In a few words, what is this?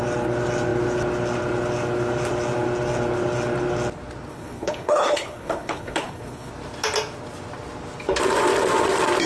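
kitchen appliance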